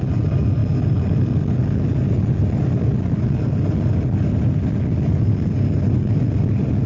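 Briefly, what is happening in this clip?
Helicopter's engine and rotor running steadily in flight, heard from inside the cabin, with a faint high whine over the low noise.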